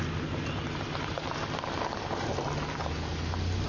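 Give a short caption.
Jeep Wrangler running and driving slowly past at close range, with its engine rumbling steadily and its tyres hissing on a wet, slushy road.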